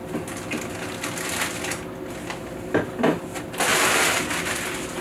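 Clear plastic wrapping bag rustling and crinkling as it is pulled off a new percolator and bunched up by hand, with two sharp clicks about three seconds in and a louder stretch of crinkling near four seconds.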